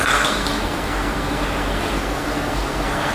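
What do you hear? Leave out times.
Just-boiled water poured from an electric kettle into a plastic measuring jug.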